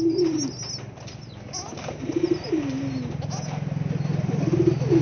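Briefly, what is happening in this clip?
Domestic pigeons cooing.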